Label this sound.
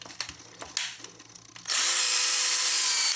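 cordless drill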